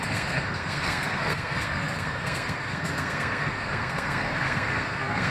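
Running noise inside an R160B subway car at speed: steady wheel-on-rail rumble with occasional faint clicks.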